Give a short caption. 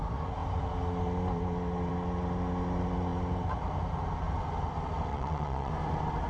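Yamaha motorcycle engine running while being ridden.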